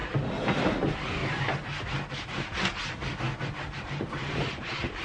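Hands brushing and rubbing across the fabric upholstery of an IKEA Balkarp sofa bed, a continuous rustling with small taps scattered through it.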